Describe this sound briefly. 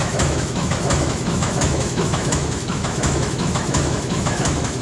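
Burmeister & Wain's 1904 single-cylinder 40 hp diesel engine (Engine No. 1) running steadily with an even, pulsing mechanical beat.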